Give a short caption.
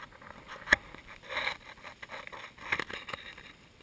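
Handling noise from a hand-carried camera jostled on a walk.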